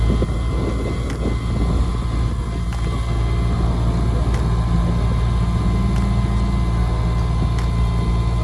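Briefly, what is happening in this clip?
Liebherr LTM 1220/1 all-terrain crane's diesel engine running steadily under hydraulic load as the fully extended boom is worked.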